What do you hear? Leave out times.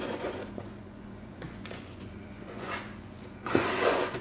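Hands kneading and rolling pizza dough on a semolina-dusted wooden board: soft, irregular rubbing and patting.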